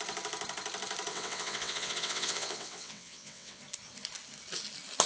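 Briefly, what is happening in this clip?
Small steam engine of a Mamod model steam crane running fast and steadily with a rapid mechanical chatter.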